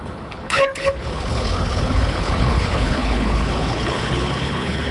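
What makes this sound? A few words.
truck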